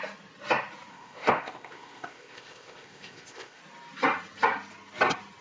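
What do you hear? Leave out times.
Chef's knife slicing raw potato into rounds on a wooden cutting board, the blade knocking on the board with each cut.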